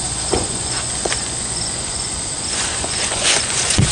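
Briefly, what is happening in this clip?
Split oak being handled: two light knocks, a brushing sound.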